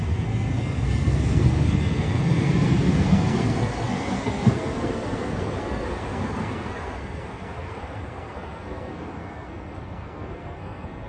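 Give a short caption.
CAF Urbos 3 light rail tram pulling away from the platform.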